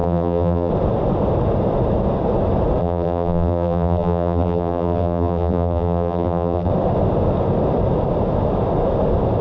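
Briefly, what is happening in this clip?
Waterfall: a steady, unbroken rush of falling water, heaviest in the low and middle range.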